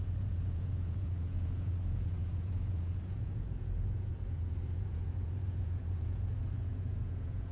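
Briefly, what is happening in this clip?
Hydraulic excavator's diesel engine running steadily and loudly, heard from inside the cab, as the boom and bucket are worked to push material; a few knocks cut through.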